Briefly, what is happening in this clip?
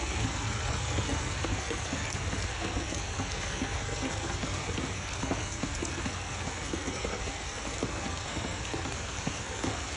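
Steady rain falling on dense tree foliage: an even hiss with a few sharper drop ticks.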